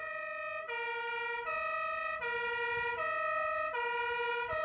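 Fire engine's German two-tone siren (Martinshorn) sounding, a low and a high note alternating about every 0.8 seconds, a little louder after the first second.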